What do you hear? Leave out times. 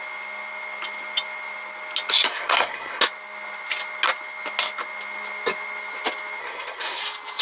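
Cookware being handled on a kitchen counter: scattered knocks and clicks of pots and lids being moved and set down, over a steady hum with a few constant tones.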